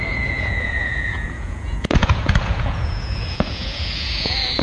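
Distant aerial fireworks shells bursting: a cluster of sharp bangs about two seconds in, a single bang a second later and two more near the end, over a steady low rumble.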